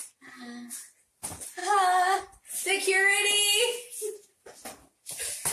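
A woman's loud, high-pitched vocalising with no clear words, in two long stretches starting about two and three seconds in, after a few short knocks near the start.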